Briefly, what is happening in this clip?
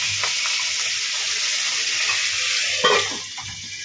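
A fish head frying in hot oil in a steel kadai, sizzling and spitting hard.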